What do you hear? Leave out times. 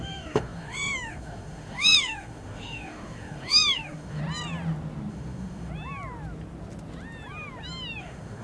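Newborn kittens mewing over and over.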